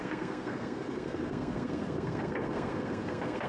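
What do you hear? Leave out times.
Helicopter rotor beating steadily in a fast, even pulse.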